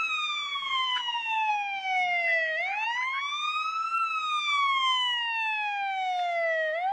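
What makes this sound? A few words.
siren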